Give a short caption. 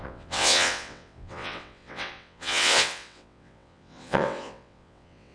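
Freshly sharpened santoku knife slicing down through a sheet of paper.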